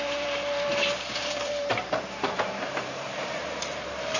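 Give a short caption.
Komatsu PC120 hydraulic excavator running steadily with a constant engine tone while its bucket digs into soft, sandy topsoil, with several sharp clanks and knocks from the bucket and arm as it works.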